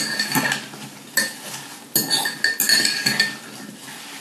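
Metal fork stirring chopped apple in a ceramic bowl, clinking against the bowl's side in a few separate bouts: one right at the start, one about one and a half seconds in, a longer run from about two to three seconds, and another near the end. The louder clinks leave a brief ring from the bowl.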